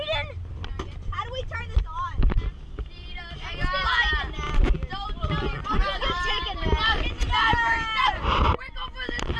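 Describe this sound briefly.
Several children talking and shouting over one another in a car cabin, with a low rumble underneath. Sharp knocks and thumps cut in now and then.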